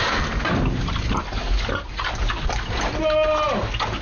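An armful of fresh-cut grass rustling as it is dropped into a straw-bedded pig pen, then a sow munching and rooting in the grass. A short, high-pitched call sounds near the end.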